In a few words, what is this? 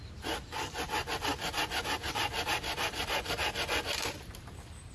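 woodworking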